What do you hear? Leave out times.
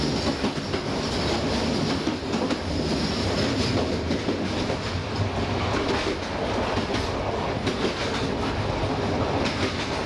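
Railway passenger coach rolling along the track: a steady rumble of wheels on rail with a running clickety-clack of wheels crossing rail joints.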